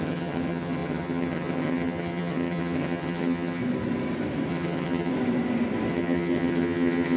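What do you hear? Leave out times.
ÖBB class 1144 electric locomotive hauling an empty intercity train past: steady rumble of wheels on rail with a steady high whine.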